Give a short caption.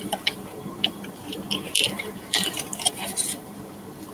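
Scissors snipping through a laminated tattoo transfer sheet, with faint scattered cuts and paper rustles.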